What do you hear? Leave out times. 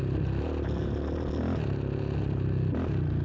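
Yamaha Raptor 700R sport quad's single-cylinder four-stroke engine running under way on a trail. Its pitch rises and falls again and again as the throttle is opened and eased off.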